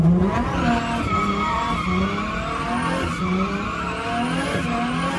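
Drift car's engine revving up and down about once a second, with the tyres skidding through a sustained slide.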